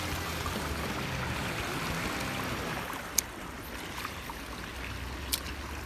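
Steady riverside hiss of moving water and air, with two sharp clicks about two seconds apart near the middle as the spinning reel is handled.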